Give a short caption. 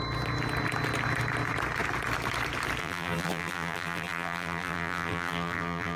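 Marching band's final held chord cuts off.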